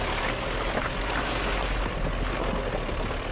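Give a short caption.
Mahindra Bolero SUV driving over a rough, rocky dirt road: the engine runs under a steady rumble of tyres on loose stone, with the body rattling and frequent short knocks and clatters.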